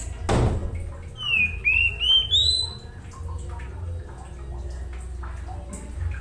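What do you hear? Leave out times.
Oriental magpie-robin calling: short rising, hooked whistles in two quick runs of about four notes each.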